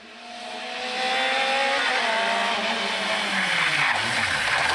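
Rally car engine at high revs as the car approaches, growing louder, its pitch climbing and breaking with each gear change. From about three and a half seconds in, a loud rush of tyre noise joins it, like tyres skidding on the wet tarmac.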